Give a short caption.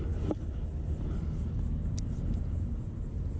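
A motor vehicle engine passing.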